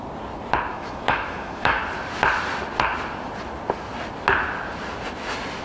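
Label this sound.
wooden stake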